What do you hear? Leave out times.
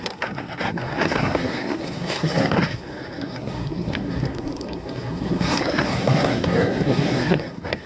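Handling of a netted lobster pot: the net and rope rustling, with scattered sharp clicks and knocks throughout, over a steady background hiss.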